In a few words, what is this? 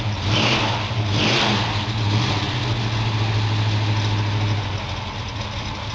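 car engine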